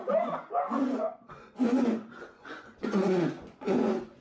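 A man coughing and gagging in about five short fits, roughly one a second, after swallowing a revolting mixed drink.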